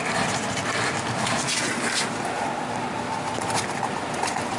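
Knife cutting down along the backbone of a smoked suckling pig, its crispy skin giving irregular crackling crunches.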